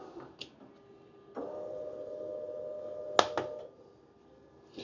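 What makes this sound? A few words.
fuel pump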